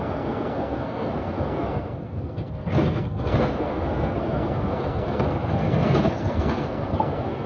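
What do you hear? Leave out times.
Double-decker bus heard from inside its upper deck while under way: steady engine and road noise with frequent knocks and rattles.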